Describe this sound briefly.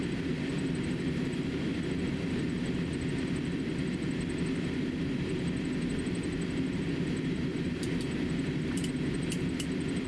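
Steady low rumble inside the cabin of a Boeing 787-8 airliner as it taxis, from its engines at taxi power and the cabin air system.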